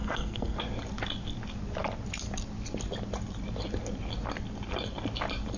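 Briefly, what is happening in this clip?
Close-miked chewing and biting of steamed chicken momo dumplings.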